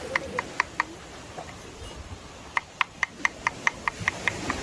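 Kitchen knife slicing garlic cloves on a thick wooden cutting board: quick, even knocks about four a second. They stop after about a second, then start again nearly two seconds later at a slightly faster pace.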